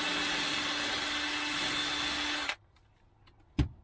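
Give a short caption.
Cordless drill running at steady speed as it bores screw holes through a wooden drawer front for drawer pulls.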